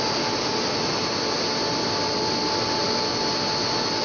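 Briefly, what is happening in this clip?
Steady, unbroken hiss and hum of a continuous TIG weld on copper-nickel pipe, with the welding equipment and workshop machinery running as one even noise.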